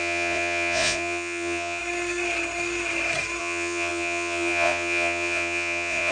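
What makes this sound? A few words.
immersion blender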